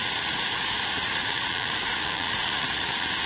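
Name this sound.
radio static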